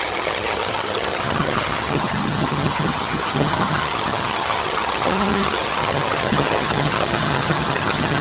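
Water rushing and churning steadily along the Diana memorial fountain's textured granite channel, a continuous stream-like sound.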